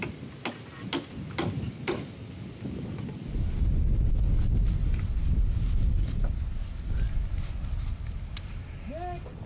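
Five sharp knocks about half a second apart, a mallet striking timber as the frame is worked, followed from about three and a half seconds in by a loud low rumble that gradually eases.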